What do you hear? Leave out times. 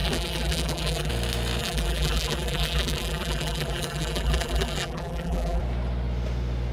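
Stick welding with 3/32 7018 rod.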